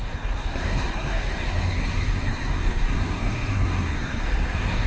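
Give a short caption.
Motorcycle engine running while the bike is ridden, with a steady low rumble.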